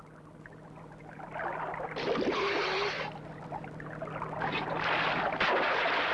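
Water splashing and churning in bursts as a swimming elephant thrashes while being roped, rising from quiet to loud in the second half, over a faint steady low hum.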